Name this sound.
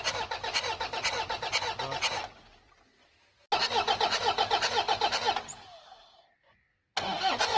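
diesel engine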